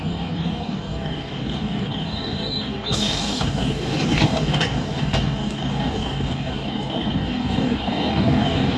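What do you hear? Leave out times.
Mercedes-Benz O405N2 city bus heard from inside the passenger cabin while under way.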